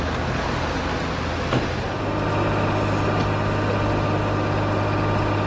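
F-16 fighter jet engines running steadily: a low rumble with faint steady whining tones over it. The low hum grows a little stronger about two seconds in.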